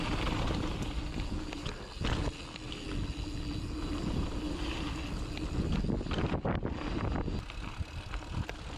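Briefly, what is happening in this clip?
Giant mountain bike riding down a dirt trail: tyres rolling over the ground and the bike rattling and knocking over bumps, over a constant low rumble.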